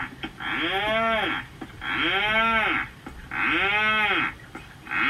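Rhinoceros auklet giving its distinctive low mooing call over and over. The calls come about one every second and a half, each about a second long and rising then falling in pitch.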